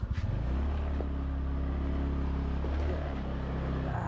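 Motorcycle engine idling with rapid even pulses, then held at a higher steady speed for about three and a half seconds before dropping back to idle near the end.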